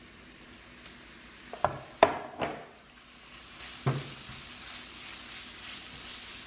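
Riced cauliflower sizzling in hot coconut fat and sesame seeds in a wok as it is stirred. A few sharp knocks of the stirring utensil against the wok come between about one and a half and four seconds in, and the sizzle grows louder after that.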